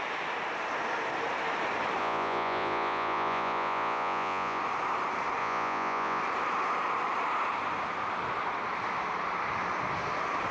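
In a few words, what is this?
jet engine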